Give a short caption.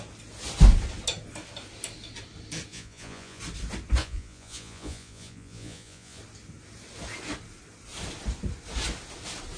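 Soft footsteps in tabi socks on tatami mats, kimono rustling and light knocks and clicks of handling.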